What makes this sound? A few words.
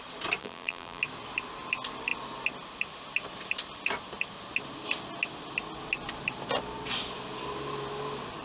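turn signal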